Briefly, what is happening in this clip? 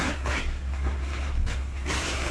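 Clothes being rummaged through and handled: an uneven rustling with frequent small knocks, over a steady low hum.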